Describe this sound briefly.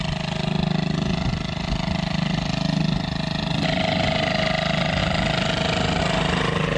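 A small engine running steadily and loud.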